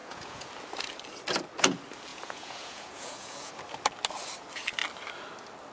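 Hands handling a car's rear door panel: sharp plastic clicks and knocks from the trim and the power-window switch. Two louder knocks come about one and a half seconds in, then a run of lighter clicks a little past the middle.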